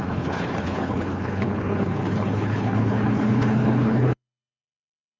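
Pickup truck engine and road noise heard from inside the cab while driving, a steady low drone that grows gradually louder, then cuts off abruptly near the end.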